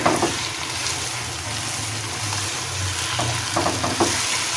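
Raw chicken pieces frying in hot oil and fried onion paste in a nonstick karahi while they are stirred with a spatula: a steady sizzle, with a few short knocks of the spatula against the pan just at the start and again about three and a half to four seconds in.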